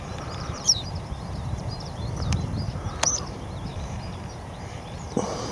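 Western yellow wagtail giving two short, sharp, high call notes about two seconds apart, over a faint steady twittering of other small birds and a low background rumble. A short, lower call sounds near the end.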